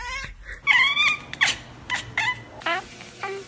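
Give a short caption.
Domestic cats meowing and yowling: a string of short cries that bend up and down in pitch, from several different cats one after another.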